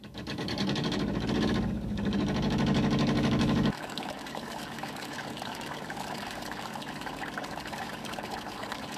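Yanmar inboard marine diesel engine running, close and loud. About three and a half seconds in this gives way suddenly to the quieter splashing of engine cooling water jetting from the outlet in the hull side into the sea.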